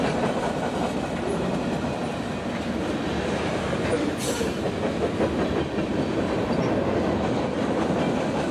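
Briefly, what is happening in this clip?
Freight train's covered hopper and tank cars rolling past at speed: a steady rumble and rattle of steel wheels on the rails, with clickety-clack over the rail joints.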